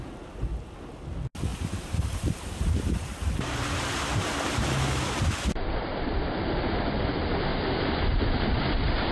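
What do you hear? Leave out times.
Heavy rain pouring down with strong wind buffeting the microphone. Abrupt cuts follow.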